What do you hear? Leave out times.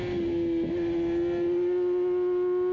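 2009 Yamaha YZF-R6 599 cc inline-four sportbike engine at racing revs, heard from on board.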